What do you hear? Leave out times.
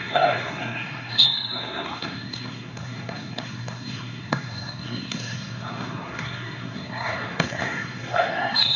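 Indoor volleyball play in a large hall: a series of sharp hits as the ball is struck and bounces on the court, among indistinct shouts and voices of the players, over a steady low hum.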